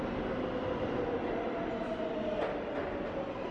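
R188 subway train pulling into the station: a loud steady rumble with a whine that slowly falls in pitch, and a few sharp wheel clacks about one and a half to two and a half seconds in.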